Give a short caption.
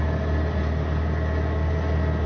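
Antonio Carraro TC5800F compact tractor running steadily while it powers an offset flail mower through cut grass, heard from inside the cab. Its engine drone is low and even and does not change throughout.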